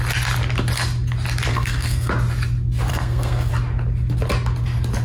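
Paper fast-food packaging being handled: a paperboard nugget box opened and paper bags and wrappers rustled, giving a string of short crinkles, scrapes and light taps over a steady low hum.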